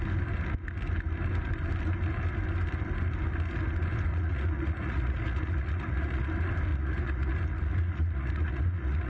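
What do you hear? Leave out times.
Steady wind rush and road rumble from a bicycle in motion, picked up by a GoPro mounted on the seat post; a loud, even low-pitched drone with no separate events.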